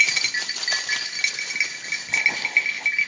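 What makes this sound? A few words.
dog bell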